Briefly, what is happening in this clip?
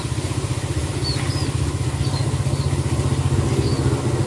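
A motorcycle engine running with a steady, even pulse, growing gradually louder as it comes closer.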